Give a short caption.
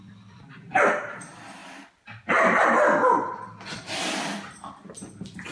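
German Shepherd puppy barking during play with cats.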